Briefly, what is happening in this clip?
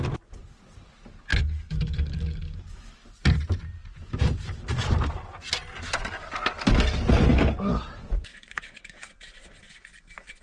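Close, irregular bursts of scraping, rustling and knocking from a portable propane heater and a propane can being handled and fitted together, with sharp clicks among them.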